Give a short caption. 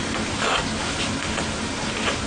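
Seam ripper and fingers working at the stitching of a fabric panel.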